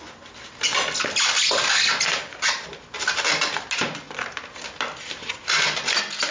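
Rear fender of a Honda CX500 being worked out of the motorcycle frame by hand, scraping and rattling against the frame in irregular bursts that start about half a second in.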